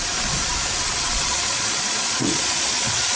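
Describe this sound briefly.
Narrow-gauge steam locomotive.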